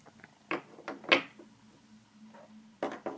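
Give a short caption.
Light clicks and knocks of small items being set and pressed into the slots of a wooden kit tray, a box of rolling papers among them.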